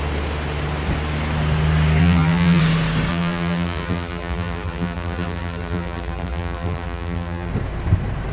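Heavy rain pouring on a flooded street, heard from inside a car. A car drives through the floodwater: its engine hum and the hiss of its spray swell to a peak about one and a half to two and a half seconds in, then fade and leave the steady rain. There is a single sharp tap near the end.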